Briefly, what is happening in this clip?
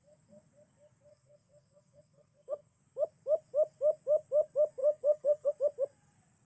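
Dove calling in two phrases.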